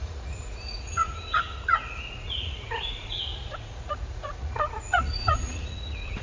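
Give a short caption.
Wild turkey gobbler gobbling again and again at close range, each gobble a short, loud rattling burst.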